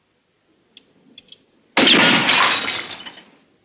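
A glass bottle shot with a revolver shatters in a sudden crash about halfway through, the breaking glass ringing on for about a second and a half before fading. A few faint clicks come just before it.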